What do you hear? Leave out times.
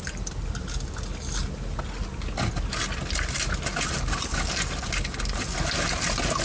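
Fast-food wrapping paper and packaging rustling and crinkling as burgers and fries are handled and eaten, with scattered small taps and clicks.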